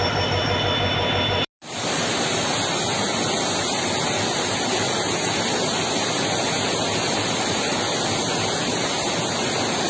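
A diesel locomotive's engine running with a steady hum for about two seconds. It then cuts out abruptly, and heavy rain is heard pouring steadily onto a flooded station platform.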